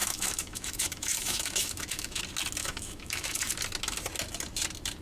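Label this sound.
foil wrapper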